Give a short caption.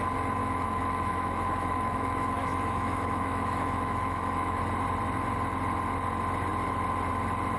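Light single-engine airplane's engine and propeller running steadily in cruise, heard inside the cockpit as an even drone with a steady tone.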